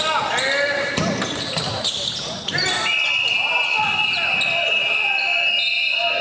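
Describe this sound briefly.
Live basketball game in a reverberant gym: a ball bouncing on the hardwood floor, sneakers squeaking, and indistinct shouting from players and spectators.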